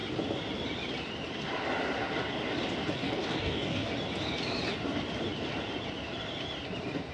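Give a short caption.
JR East 205 series electric train running at speed, with the wheels rolling over the rails and a wavering high squeal from the wheels coming and going.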